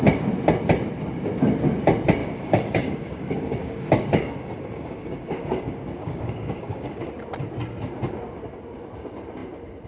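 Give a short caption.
Electric commuter train running past close by, its wheels clicking rapidly and evenly over the rail joints over a steady rumble.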